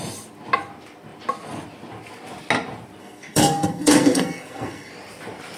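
A cooking utensil knocking against a pot of halušky and sauerkraut: a few light knocks, then two loud clanks about half a second apart a little past halfway, the second ringing briefly.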